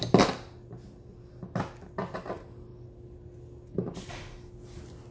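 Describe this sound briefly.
Diamond painting in progress: a drill pen picks resin drills from a plastic tray and taps them onto the canvas, giving scattered small plastic clicks and taps at irregular intervals, some louder than others. A steady faint hum runs underneath.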